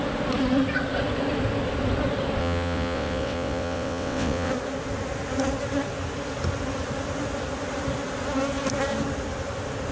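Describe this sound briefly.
Honeybees buzzing in a steady drone from an open hive as its frames are lifted out, with a few light clicks from the wooden frames being handled.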